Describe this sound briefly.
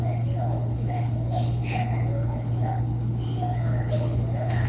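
Eating by hand: chewing and scattered small clicks as rice is picked up with the fingers, over a steady low hum.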